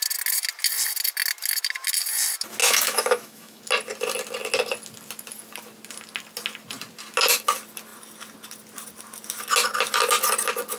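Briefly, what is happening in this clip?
Thin sapele wood pieces being handled, slid and set down on a wooden workbench: scattered light knocks, taps and rubbing, over a faint steady hum.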